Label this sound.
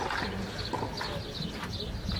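bird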